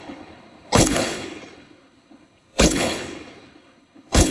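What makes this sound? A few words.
rifle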